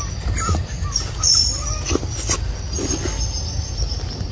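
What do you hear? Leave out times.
Small birds chirping in short, high, thin calls over a steady high-pitched buzz.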